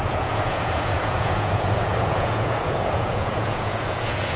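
Airbus A380 jet engines as the airliner passes low with its gear down: a loud, steady rushing jet noise whose hiss grows brighter near the end.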